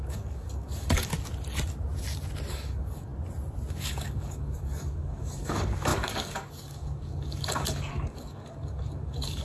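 Cut locust tree limbs being handled and dragged by hand: two sharp cracks of wood, about a second in and again about seven seconds in, with rustling and snapping of branches and twigs in between. A steady low rumble sits underneath.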